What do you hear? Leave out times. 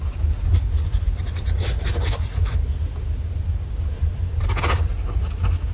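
Paintbrush strokes of acrylic paint on a stretched canvas: soft, scratchy brushing and dabbing at an uneven pace, over a steady low hum.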